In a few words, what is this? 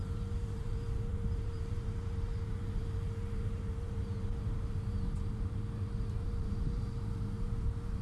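machine hum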